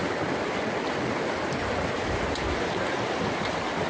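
Steady rushing of fast river water around the boat, with a single light click about two and a half seconds in.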